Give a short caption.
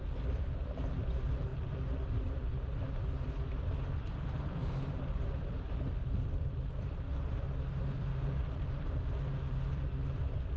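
Steady low road rumble heard while riding.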